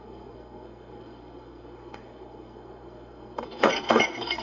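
A glass jar on a countertop clattering and clinking loudly as a hand grabs and handles it, starting about three and a half seconds in and lasting about a second, over a steady low hiss.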